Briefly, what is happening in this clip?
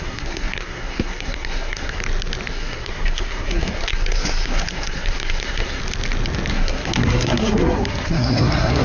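Riding a 29-inch mountain bike with wind buffeting a handlebar-mounted action camera's microphone, over a steady rush of tyre and ride noise with scattered clicks and rattles.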